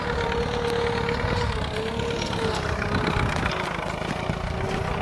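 Tractor engine running steadily, a hum with a slowly wavering pitch over a low rumble.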